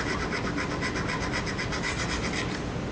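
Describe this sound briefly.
Nut slotting file rasping back and forth in a slot of a cow-bone guitar nut.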